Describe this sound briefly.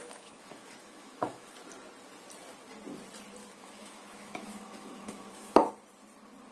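Metal spoon stirring and scraping flour in a plastic bowl as liquid is poured in, mixing it into dough, with a few light knocks of spoon or jug.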